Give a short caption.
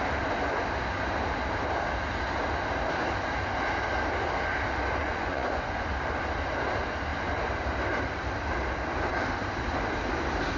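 Commuter train running through a tunnel, heard from the cab: a steady rumble of wheels on rail, with the clack of the wheels crossing rail joints now and then. This stretch is laid with jointed rail, not continuous welded rail.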